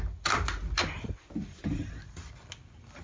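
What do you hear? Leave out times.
A run of sharp metal clicks and clacks as a hand works a door's latch and a floor bolt.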